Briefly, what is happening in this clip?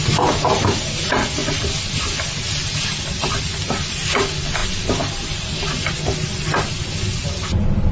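A spatula stirring and mashing potato stuffing in a hot steel frying pan, over a steady sizzle, with a few sharp knocks of the spatula against the pan.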